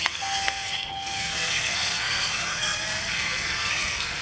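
Pepper mill grinding pepper over a bowl: a continuous gritty grating with squeaky, wavering tones over it, which stops near the end.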